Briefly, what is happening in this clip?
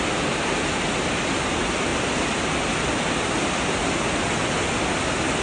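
Snake River falls: water cascading over low falls and rocks, a steady rushing sound that does not change.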